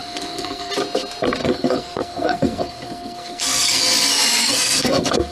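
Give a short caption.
Cordless drill whirring in three short bursts while driving screws into a wooden birdhouse base, with two runs of rapid clicking between the bursts.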